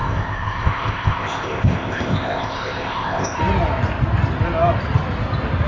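Many voices chattering and echoing in a large sports hall, with a sharp volleyball hit about one and a half seconds in among other ball thuds.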